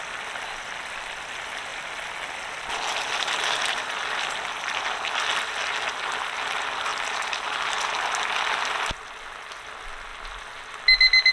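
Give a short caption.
Spaghetti and sliced garlic bubbling in water and olive oil in a frying pan, a steady hiss.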